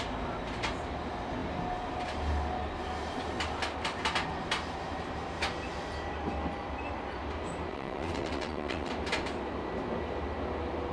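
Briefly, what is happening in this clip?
Nockebybanan light-rail train running along the track, heard from on board: a steady rumble of wheels on rail, scattered clicks over rail joints, and a motor whine that slowly shifts in pitch.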